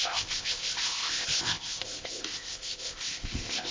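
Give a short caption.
Wooden boat-race oars being hand-sanded and polished.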